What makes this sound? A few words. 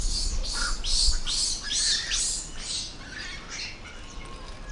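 animal calls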